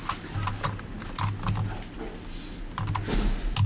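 Keystrokes on a computer keyboard: irregular quick taps, sparser for a moment in the middle, as code is typed into an editor.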